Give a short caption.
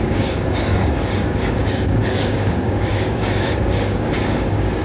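A man breathing hard and rhythmically from exertion during fast push-ups.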